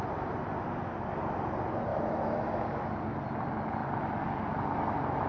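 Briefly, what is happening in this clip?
Excavator engine running steadily during a house demolition.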